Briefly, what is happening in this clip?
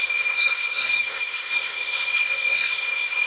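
HTM1325 CNC router spindle carving a 3D relief into an MDF panel: a steady high-pitched whine over the hiss of the bit cutting the board.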